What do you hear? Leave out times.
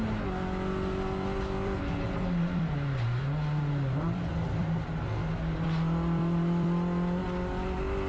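MG ZR race car's four-cylinder engine at racing revs, rising steadily in pitch as it accelerates.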